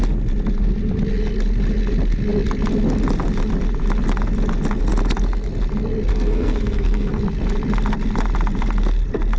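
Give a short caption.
Wind buffeting a bike-mounted action camera's microphone as a steady loud low rumble, with many small rattles and knocks from a mountain bike ridden over rough ground.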